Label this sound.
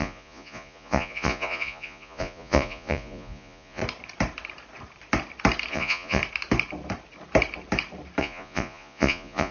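punching ball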